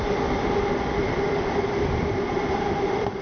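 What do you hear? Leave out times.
A go-kart running flat out on an indoor concrete track, heard from on board.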